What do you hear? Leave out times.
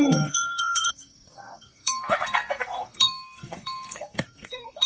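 Metal bell on a Bhote Kukur guard dog's collar clinking and ringing as the chained dog moves.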